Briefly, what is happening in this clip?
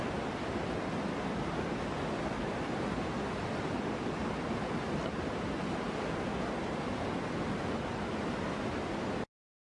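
Small waterfall pouring into a rocky pool.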